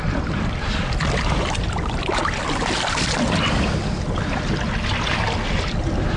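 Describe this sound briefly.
Water splashing and sloshing at the side of a boat as a hand in the water lets a fish go.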